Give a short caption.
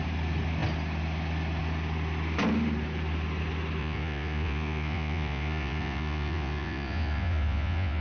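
Skid steer loader's engine running steadily, its low hum swelling and easing as the load changes.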